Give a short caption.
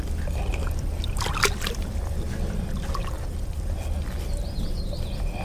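Creek water sloshing and splashing as hands work a beaver trap down into the shallow water.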